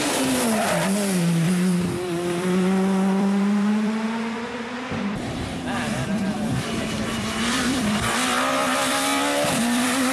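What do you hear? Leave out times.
Rally cars driven flat out on a stage, one pass after another, their engines revving high and dropping back in quick gear changes.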